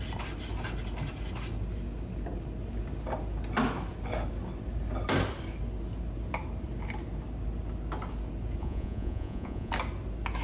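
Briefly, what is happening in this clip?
Hand plane shaving a thin wooden frame strip: repeated scraping strokes of the blade on the wood, with a few sharp knocks and a steady low hum underneath.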